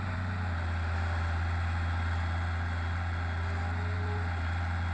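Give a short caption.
Hitachi EX160 wheeled excavator's diesel engine running steadily while the bucket digs into soil.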